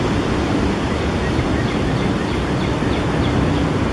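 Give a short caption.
Shallow stream water running with a steady rushing sound, with a few faint high bird chirps over it.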